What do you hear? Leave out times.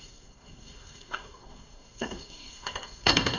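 A utensil scraping and knocking against a frying pan as scrambled eggs with peppers and onions are pushed around, with a faint sizzle underneath.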